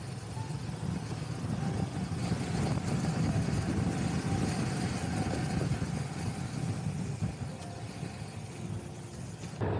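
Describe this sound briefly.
Steady engine and road noise from a moving vehicle, heard from on board.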